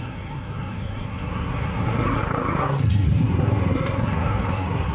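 A motor vehicle engine passes close by on the street. It grows louder about two seconds in and drops in pitch as it goes past at around three seconds, then fades slightly.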